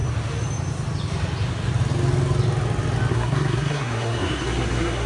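Steady low rumble of road traffic.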